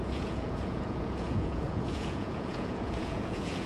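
Outdoor wind noise buffeting the microphone, a steady low rumble with faint gusty hiss above it.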